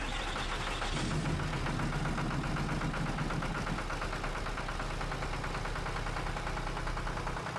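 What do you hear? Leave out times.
Diesel tractor engine running steadily with a fast, even knocking beat.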